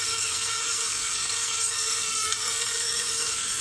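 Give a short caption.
Small high-speed rotary tool running steadily with an even high whine, cleaning rust off a tubular metal luggage rack.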